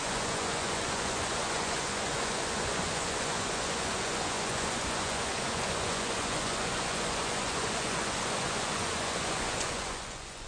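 Small waterfall on a mountain creek, water rushing and splashing over rock in a steady roar. Near the end the rushing gives way to rustling footsteps in dry leaf litter.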